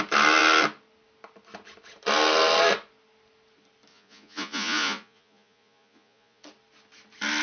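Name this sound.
impact driver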